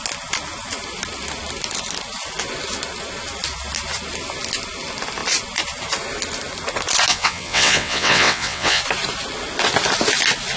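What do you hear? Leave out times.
Paper seal being torn and peeled off a cardboard box.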